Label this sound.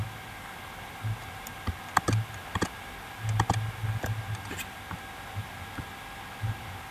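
keyboard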